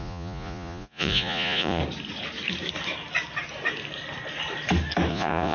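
A meat cleaver chopping a roasted rabbit on a thick wooden chopping block: a series of irregular sharp chops, the loudest about one and a half seconds in and several in quick succession near the end, over a steady hiss.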